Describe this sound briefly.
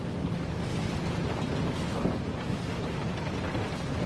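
River rock and gravel sliding and pouring down into a barge's unloading opening.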